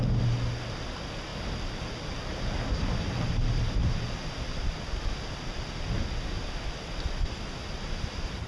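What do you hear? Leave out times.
Muffled knocks and scraping of a fiberglass cone being pushed up and propped from inside a concrete water tank.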